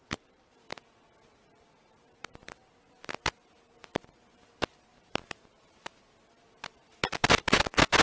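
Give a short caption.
Radio static from an analog FPV video receiver.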